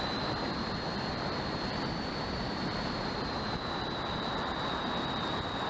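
Electric motor of an RC plane running in flight, heard as a steady high whine that drifts slightly up and back down, over heavy wind rush on the onboard camera's microphone.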